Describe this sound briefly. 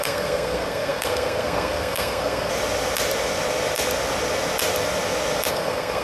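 ANDELI TIG-250 series TIG welder in cold-welding (low-temperature) mode on 1 mm stainless steel.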